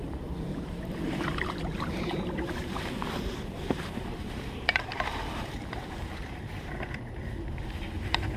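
Wind rumbling on a body-worn camera's microphone, with jacket fabric brushing over it and a few sharp clicks and knocks as the wearer moves.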